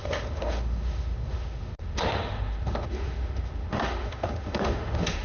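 Soft rustling of a cloth fender cover, then sharp hard-plastic knocks and pops as the Mercedes CLA's engine cover is worked off its mounts: one about two seconds in and three more in the last two seconds.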